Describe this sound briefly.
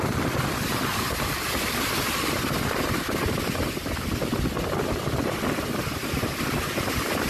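Stormy Black Sea surf: waves breaking and washing up a pebble beach in a continuous roar that swells with each wave.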